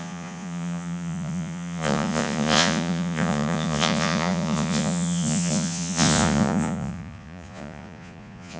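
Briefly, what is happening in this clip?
McNeilus rear-loader garbage truck working a pickup.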